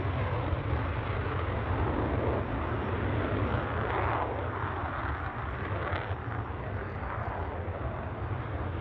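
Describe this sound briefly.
F/A-18 Hornet twin jet engines running loud and steady on the runway, with a deep rumble underneath.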